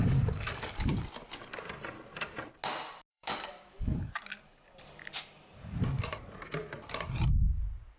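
Close-up kitchen sounds of batter being made in a ceramic bowl: flour pouring in, an eggshell cracking on the rim with sharp clicks a little after two and a half seconds in, then a wire whisk beating. Soft low thumps mark the bowl and utensils being handled.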